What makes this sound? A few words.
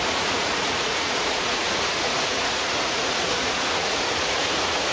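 river rapids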